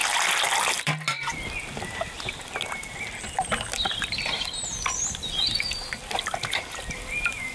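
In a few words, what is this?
pouring water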